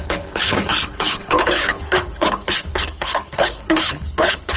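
A whisk scraping and beating a creamy carrot-flan mixture against a stainless steel pan, in quick even strokes about five a second, as fresh cream is mixed in.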